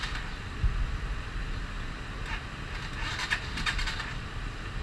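Motorcycle engine idling with a steady low rumble, overlaid twice by short bursts of rapid clicking and rattling, at the start and about halfway through.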